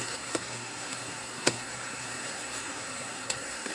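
Three light metal clicks from a screwdriver working a pinion retaining pin into the steel body of a small 3-jaw lathe chuck, over a steady low hum.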